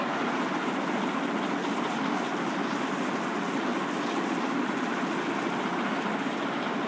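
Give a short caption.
Steady rushing background noise, even throughout, with no distinct strokes or knocks standing out from it.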